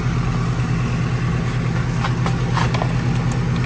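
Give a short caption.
A steady low hum in the background.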